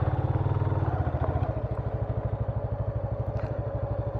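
Motorcycle engine running at low revs, a rapid, even putter of firing pulses that gradually gets quieter.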